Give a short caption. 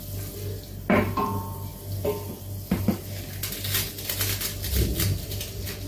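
Wooden spatula knocking and scraping against a stainless steel pot while stirring melting margarine, in a few separate sharp knocks, over a steady low hum.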